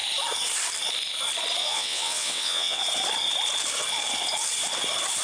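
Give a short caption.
Footsteps on grass and soil as a person walks along a path at night, over a steady high-pitched chorus of night insects.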